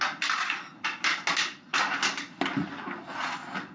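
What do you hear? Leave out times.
Hockey sticks clacking on a concrete floor during a game of floor hockey.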